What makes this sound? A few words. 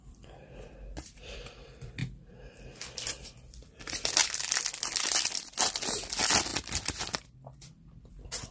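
foil wrapper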